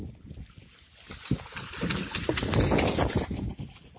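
Sea water splashing and churning at the side of the boat, louder from about a second in, as a hooked kingfish is hauled up to the surface on a handline.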